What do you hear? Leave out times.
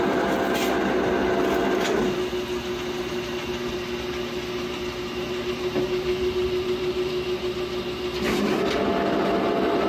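LeBlond 24-inch sliding gap bed lathe running under power with its chuck spinning, a steady mechanical hum holding several steady pitches.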